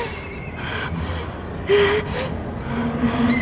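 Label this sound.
breathing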